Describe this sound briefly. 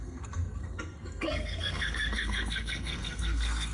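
High-pitched giggling.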